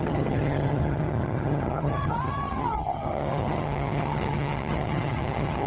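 Loud, continuous rumble of a high-rise tower block collapsing in an explosive demolition. About two seconds in, a person's voice calls out in one long falling 'whoa' over the rumble.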